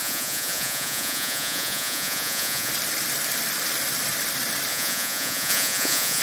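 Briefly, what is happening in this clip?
Ground meat and chopped onion sizzling steadily in a frying pan.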